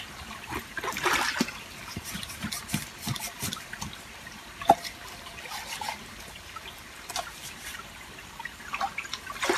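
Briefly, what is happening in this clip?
Water splashing and dripping as small metal camping pots are rinsed and scrubbed by hand in a shallow stream, with the soft trickle of the stream behind.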